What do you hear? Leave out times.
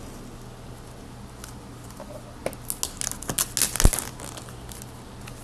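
Plastic shrink-wrap on a cardboard box being cut and torn open.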